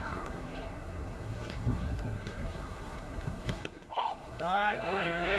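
A single sharp pop about three and a half seconds in, a pitched baseball smacking into the catcher's leather mitt, then a voice calls out loudly near the end.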